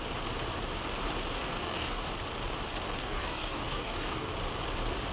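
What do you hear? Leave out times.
Heavy rain falling on the roof and windscreen of a moving car, heard from inside the cabin over the engine and road noise.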